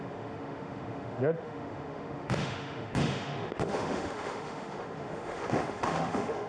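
Three sharp blows about half a second apart as a police officer breaks out a car's side window, over a steady background hum.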